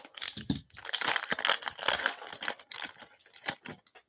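Plastic wrapper of a Select football card pack crinkling as it is cut and torn open, dense crackling for about three seconds, then a few light clicks as the cards are handled.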